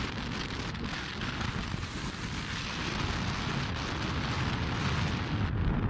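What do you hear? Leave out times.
Wind buffeting the microphone.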